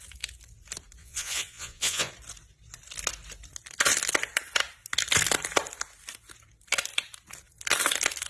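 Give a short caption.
Paper sheets laid over slime crinkling and rustling steadily under pressing hands. After a sudden cut, a dried clay coating on a soft ball cracks and crunches in sharp snaps, with short quiet pauses between squeezes.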